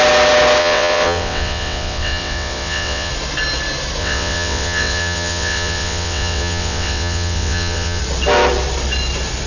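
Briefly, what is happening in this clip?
Diesel locomotives rumbling steadily.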